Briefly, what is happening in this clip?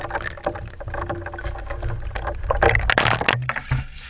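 Ice cubes and water sloshing and knocking about inside a plastic bucket as it is lifted and tipped, heard from inside the bucket.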